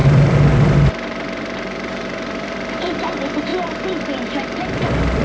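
Steady low hum of a Philips DP70 projector running, cut off abruptly about half a second in, leaving a much fainter bed with a thin steady tone until the hum returns near the end.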